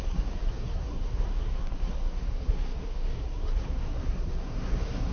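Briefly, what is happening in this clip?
Wind rushing in through an open car window at driving speed, buffeting the microphone, over the low rumble of the moving car.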